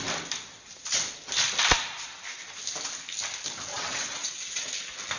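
Rubble and debris clattering, with irregular knocks and scrapes and one sharp knock about two seconds in, as on a demolition site.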